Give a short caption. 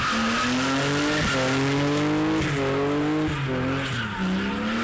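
A car doing donuts.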